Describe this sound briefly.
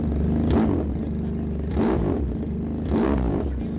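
Motorcycle engine of a BMW S1000RR replica sport bike, heard through its aftermarket slip-on exhaust. It idles steadily with a few short throttle blips.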